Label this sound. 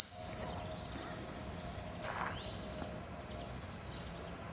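dog whistle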